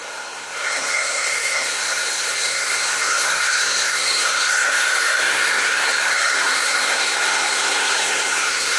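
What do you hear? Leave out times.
Handheld hair dryer with a concentrator nozzle blowing steadily, with a high whine.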